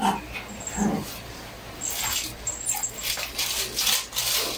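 A dog whimpering in short whines, loudest at the start and about a second in, followed by quieter rustling and scraping of a plastic bag and a plastic food container being handled.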